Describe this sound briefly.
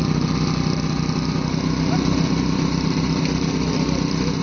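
Small petrol engine of a hydraulic rescue-tool power unit running steadily, with an even low pulsing.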